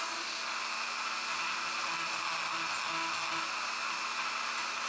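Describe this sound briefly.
Dremel rotary tool with a small diamond bit running with a steady whine, grinding and shaping the hoof of a lead toy figure. Scratchy grinding noise comes and goes as the bit bites the metal.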